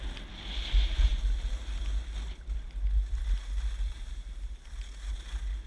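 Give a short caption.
Wind buffeting the microphone of a skier moving downhill, with the hiss and scrape of skis on snow that swells and fades with the turns.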